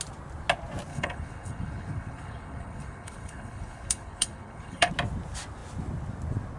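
Irregular sharp metallic clicks from a large 3/4-inch-drive torque wrench being worked on the cylinder-head bolts, over a low rumble.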